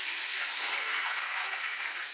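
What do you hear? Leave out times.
Steady, loud hiss that does not change, with a few faint clicks and light knocks here and there.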